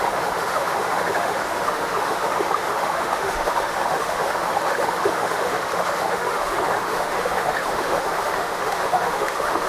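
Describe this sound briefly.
A river flowing steadily: an even, unbroken sound of running water.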